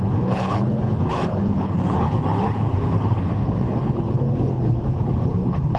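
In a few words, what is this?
race car engine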